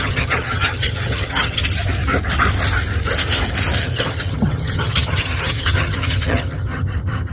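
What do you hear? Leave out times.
Dry leaves crunching and rustling underfoot as a Rottweiler and a person walk through them, with the dog panting. A steady low hum runs underneath.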